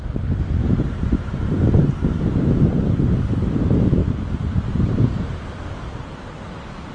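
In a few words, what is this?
wind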